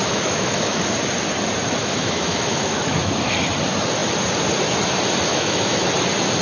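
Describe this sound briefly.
Waterfall pouring over a rock lip close by: a loud, steady rush of falling water.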